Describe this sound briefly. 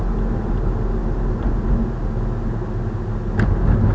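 Steady engine and road rumble heard inside a moving car's cabin.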